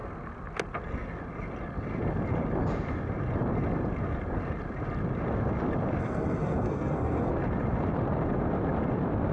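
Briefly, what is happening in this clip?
Wind buffeting the microphone of a camera moving along a road: a steady, heavy rushing noise.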